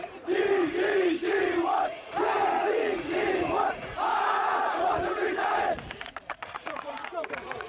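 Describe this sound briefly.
A group of high school soccer players in a pre-game huddle shouting together. First comes a swelling yell of many voices.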